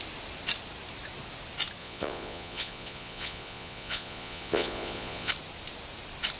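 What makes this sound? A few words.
fire-starter rod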